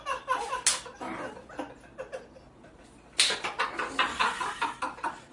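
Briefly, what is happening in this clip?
Several men laughing hard in bursts.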